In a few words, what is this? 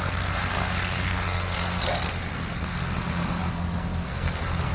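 aircraft engine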